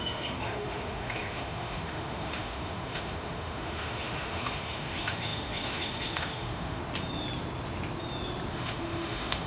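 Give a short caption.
Outdoor backyard ambience: a steady high insect drone.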